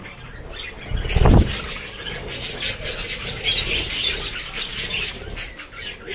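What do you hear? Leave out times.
A flock of budgerigars chattering and warbling continuously in fast, busy trills, with wing flutters among them.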